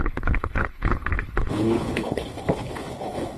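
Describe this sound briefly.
Running footsteps and jostling gear picked up by a head-mounted camera.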